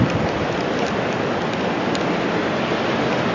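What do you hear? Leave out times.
Steady hiss of wind and falling precipitation, with scattered sharp ticks of hailstones striking.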